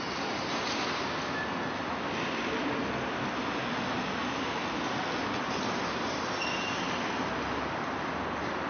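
Steady background din of a railway station entrance hall open to the street: road traffic and concourse bustle blended into an even rumble and hiss, with a sharp click about half a second in.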